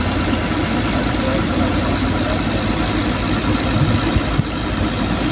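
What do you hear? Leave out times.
Heavy diesel engine running steadily at an even, unchanging pitch.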